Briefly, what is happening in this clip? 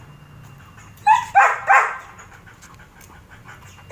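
German Shepherd barking in six short volleys of three to five rapid barks each.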